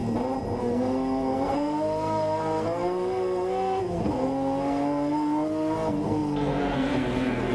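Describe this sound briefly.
BMW M3 race car engine under hard acceleration, its pitch repeatedly climbing and dropping with gear changes and lifts.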